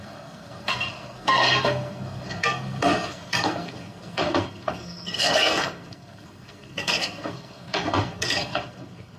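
Perforated metal spoon clanking and scraping against a metal pot as raw chicken pieces are stirred into a thick onion-tomato masala: a run of irregular strokes that thins out near the end.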